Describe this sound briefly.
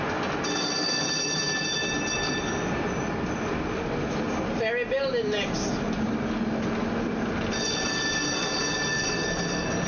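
Ex-Philadelphia 1947 PCC streetcar running along street track, heard from inside the car, with a steady running noise and a motor whine that rises and falls in pitch.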